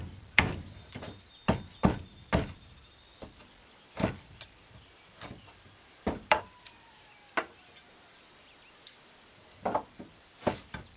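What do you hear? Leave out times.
Side axe hewing a wooden snath grip.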